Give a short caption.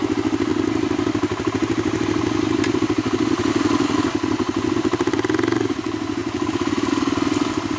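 Yamaha WR250R's 250 cc single-cylinder engine running at low, fairly steady revs on slow technical trail.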